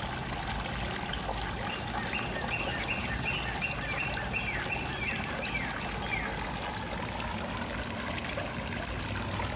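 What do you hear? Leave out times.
Steady rushing background noise like running water.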